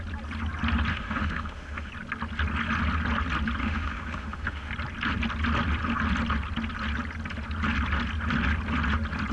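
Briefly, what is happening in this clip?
Creek water lapping and splashing against the nose of a stand-up paddleboard, close to the microphone, in a continuous, irregular patter of small splashes.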